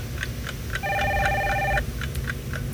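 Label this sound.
telephone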